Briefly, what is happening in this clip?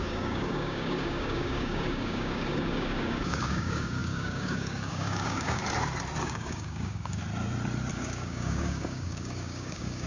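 Ducati DesertX's 937 cc Testastretta L-twin, with an HP Corse titanium exhaust, working hard under throttle up a steep, rough off-road climb, the revs rising and falling.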